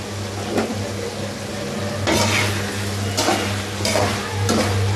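Slotted metal spatula stirring potatoes and flat beans in a metal karahi: a run of quick scrapes against the pan, starting about two seconds in, with the curry frying softly underneath.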